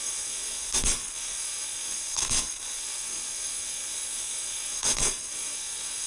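Yale rim cylinder lock being worked at its keyway, giving three short bursts of sharp metallic clicks, each two or three clicks close together, about a half, two, and four and a half seconds in.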